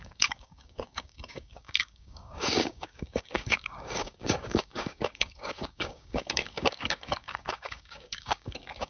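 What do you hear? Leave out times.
Close-miked chewing of a big mouthful of meat dumpling topped with kimchi, heard as a dense run of short, sharp mouth clicks and crunches, with a few louder bites now and then.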